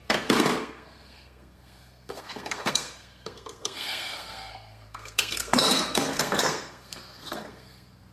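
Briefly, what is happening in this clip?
Metal tools clinking and knocking as a bearing puller is worked on an induction motor's rotor shaft.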